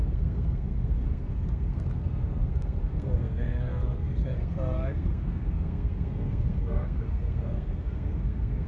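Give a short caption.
Steady road and engine rumble inside a car's cabin at highway speed, with short snatches of speech over it.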